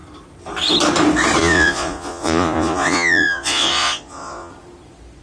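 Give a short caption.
Young caged parrots calling.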